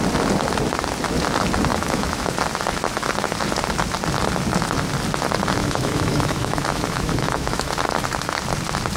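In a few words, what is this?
thunderstorm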